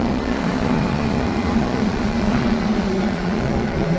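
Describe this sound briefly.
Eidan (Tokyo Metro) 9000 series electric train pulling in and braking to a stop.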